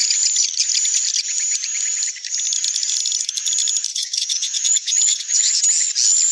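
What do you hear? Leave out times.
Recorded edible-nest swiftlet calls played as a swiftlet-house lure: a 'panggil' (calling) track layered in stereo with an 'inap' (roosting) track. Dense, continuous, high-pitched chirping and buzzing trills from many birds at once.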